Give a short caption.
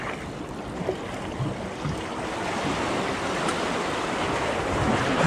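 Sea water washing and splashing against the rocks of a jetty, with wind buffeting the microphone.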